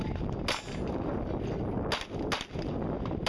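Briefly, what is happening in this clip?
Handgun shots fired during an action-shooting stage: about twenty sharp reports, some in quick pairs and runs.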